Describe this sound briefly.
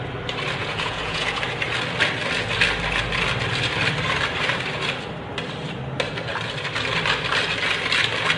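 A spoon stirring milk in a steel bowl, scraping and lightly ticking against the metal, mixing in the palm sugar candy and almond gum.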